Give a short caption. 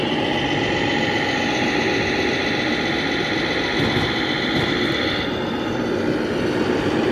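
Radio-controlled scale model trucks running, their small motors whining over a steady noisy background.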